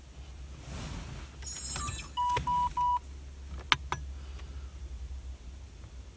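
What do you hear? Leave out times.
Geely car radio head unit giving three short beeps as its buttons are pressed, amid sharp clicks of handling and button presses.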